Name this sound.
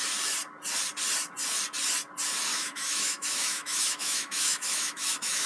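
paintbrush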